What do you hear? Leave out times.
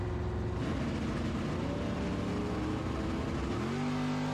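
Chevrolet Vega drag car's engine running loud and lumpy.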